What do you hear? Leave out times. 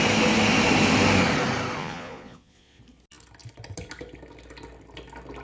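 Countertop jug blender running at full speed, pureeing cooked pumpkin soup.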